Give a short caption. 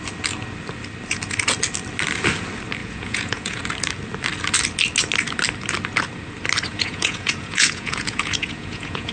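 A cat crunching and chewing dried bonito chips.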